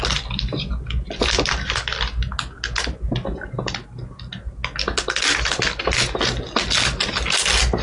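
A stubborn trading-card pack wrapper being worked and torn open by hand: a run of crinkles and sharp clicks, busiest from about five to seven and a half seconds in.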